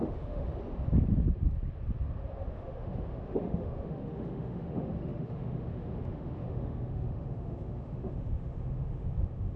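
Wind buffeting the microphone, a steady low rumble with a stronger gust about half a second in.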